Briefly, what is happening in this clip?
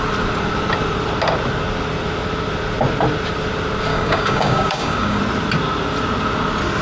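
Steady mechanical hum with a few short, sharp metallic clanks as the crew works the M777 howitzer.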